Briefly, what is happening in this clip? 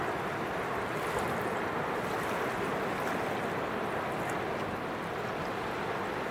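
Small Black Sea waves breaking and washing up over the sand at the water's edge: a steady rush of surf that swells and eases gently.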